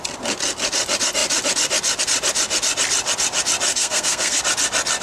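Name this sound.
saw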